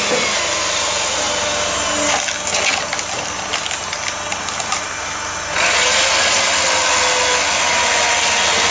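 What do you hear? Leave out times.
Firewood processing machine running steadily while splitting logs, with wood cracking and splintering and a few sharp knocks.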